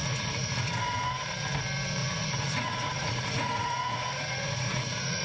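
Caterpillar 297C compact track loader running hard with its hydraulic bush hog, a steady diesel drone under a whining tone that wavers slightly in pitch.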